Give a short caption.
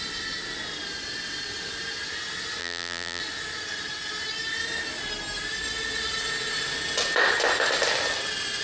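TBS Tiny Whoop Nano micro quadcopter in flight: its tiny motors and propellers make a high whine that wavers in pitch as the throttle changes.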